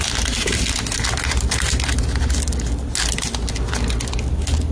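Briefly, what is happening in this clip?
A foil trading-card pack wrapper crinkling and tearing as it is handled and ripped open by hand.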